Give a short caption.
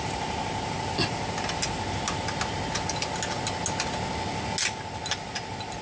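Sharp metal clinks of a 12 mm wrench on the alternator's adjusting bolt as the fan belt is loosened.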